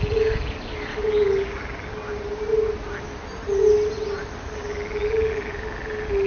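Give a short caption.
Chorus of fire-bellied toads: a steady run of short, low 'oop' notes at one pitch, several animals overlapping.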